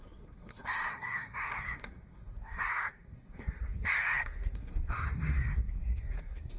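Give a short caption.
Crows cawing: short, harsh calls one after another at irregular intervals, a dozen or more in all, with some coming in quick pairs or overlapping.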